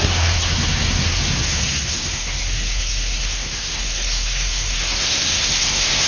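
Automatic car wash spray jets hitting a cargo van's body and windshield, a steady loud hiss heard from inside the van with a low hum underneath. It cuts off suddenly near the end.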